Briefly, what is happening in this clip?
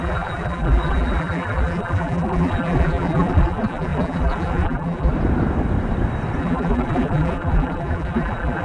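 Kawasaki T-4 jet trainers' turbofan engines running as the jets taxi: a loud, steady noise with a thin high whine. Strong wind buffets the microphone.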